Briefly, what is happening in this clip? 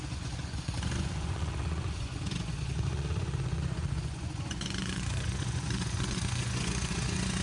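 Vintage motorcycle engines running close by: a fast, loud, low exhaust beat that continues steadily.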